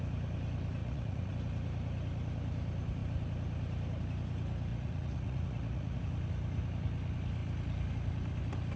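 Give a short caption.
Steady low engine hum.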